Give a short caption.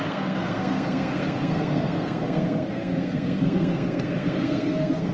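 John Deere R4045 self-propelled sprayer's diesel engine running steadily as the machine drives across the field at speed, growing louder as it comes closer. A rushing hiss in the upper range swells several times over the engine.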